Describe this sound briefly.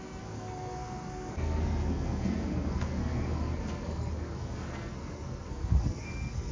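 Forklift working while carrying a pallet load.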